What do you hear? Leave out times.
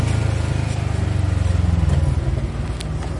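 Side-by-side UTV engine running as it drives slowly down a steep dirt trail.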